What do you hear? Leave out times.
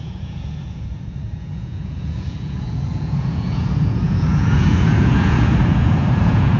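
Airbus A320's IAE V2500 turbofan engines at takeoff power as the jet rolls down the runway.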